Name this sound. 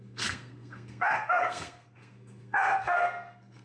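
dog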